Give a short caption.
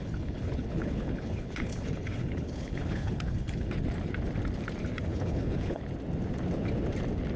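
Mountain bike descending a dirt forest trail at speed: wind buffeting the microphone and tyres on dirt, with frequent rattles and clicks from the bike over roots and bumps.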